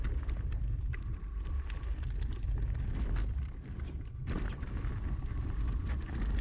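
Wind buffeting the microphone of a camera riding on a mountain bike going down a rocky gravel trail, with a constant low rumble and a stream of clicks and rattles from the tyres and bike over stones.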